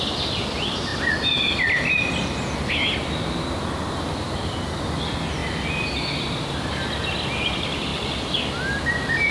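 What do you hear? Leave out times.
Small songbirds chirping and singing in short clusters of quick notes, over a faint steady outdoor hiss.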